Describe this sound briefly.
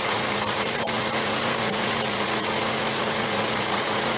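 Power drill running steadily at constant speed under load.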